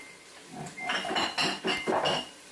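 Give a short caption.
Containers clinking and knocking against each other and the shelf as a kitchen wall cupboard is rummaged through.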